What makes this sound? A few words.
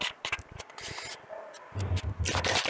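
paint bottle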